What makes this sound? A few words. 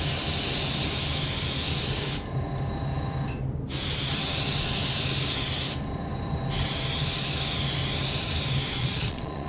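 airbrush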